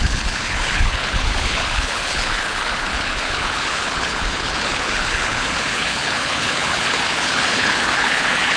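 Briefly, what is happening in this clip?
Steady rain falling, mixed with city traffic noise.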